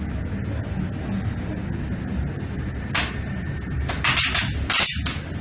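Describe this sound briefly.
A handful of sharp cracks over a steady hiss: one single crack.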